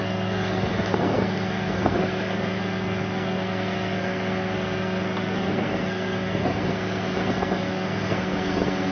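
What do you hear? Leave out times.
Heavy vehicle engine running at a steady idle, a low even hum.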